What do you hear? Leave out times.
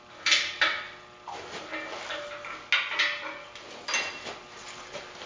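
Sharp metal clanks and rattles, about seven strong ones, from ratchet straps with steel hooks being unhooked and pulled off an engine hoist and its chain.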